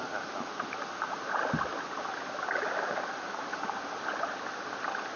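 Kayak paddling in calm water: the paddle blades dipping and pulling, with drips, small splashes and water trickling along the hull. A dull knock comes about one and a half seconds in.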